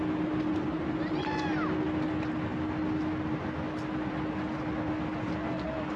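A single short mewing animal call about a second in, over a steady low hum.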